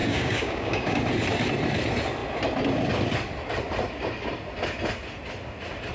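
Indian Railways passenger coaches rolling past close by, their wheels clattering over the rail joints in a run of quick clicks over a steady rumble. The sound fades after the last coach goes by about three and a half seconds in.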